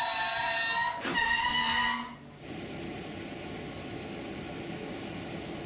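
Rhaetian Railway narrow-gauge passenger coaches rolling past close by, their wheels squealing in several high steady tones. About two seconds in, the squeal cuts off abruptly and a quieter, steady hiss follows.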